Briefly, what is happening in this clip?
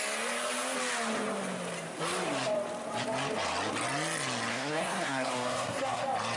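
Off-road 4x4 engine revving up and down over and over.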